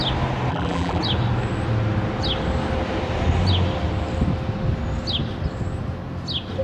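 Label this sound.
sparrow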